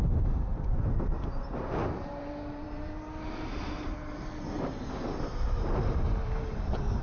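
Radio-controlled stunt plane's motor whining overhead, its pitch stepping up and sliding down as it manoeuvres. Wind rumbles on the microphone underneath.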